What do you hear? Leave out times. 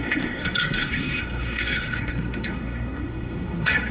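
Small metal weather vane turned by hand on its pivot bearing: a few light metal clicks and clinks.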